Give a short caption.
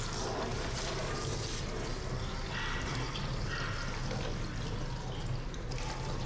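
Running water from a bath sprayer splashing and trickling over a cat's wet fur in a tub, with a low steady hum underneath.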